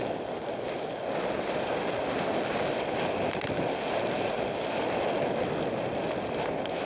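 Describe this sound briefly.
Mountain bike ridden fast along a dirt singletrack: a steady rush of wind on the camera's microphone over the rolling of the tyres.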